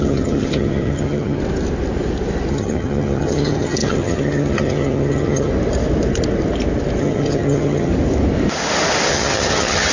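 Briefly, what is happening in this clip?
Seawater lapping and trickling in a shallow rock pool close by, with surf breaking on the shore behind: a steady hiss of moving water.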